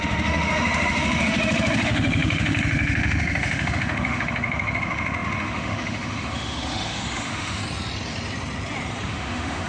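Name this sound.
motor scooter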